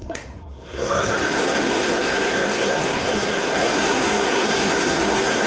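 Proscenic P11 Smart cordless stick vacuum switched on about a second in: its motor whine rises quickly to a steady high pitch over a rush of air drawn through the pet-grooming hose. Two short plastic clicks come just before, as the attachment is fitted.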